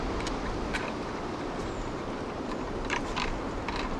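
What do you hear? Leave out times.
A metal mesh bird feeder being handled and filled.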